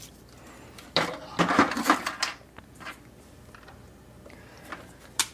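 Clatter of a cordless drill and small metal parts being handled on a cluttered tabletop, a burst of knocks and clinks in the first half and one sharp click near the end.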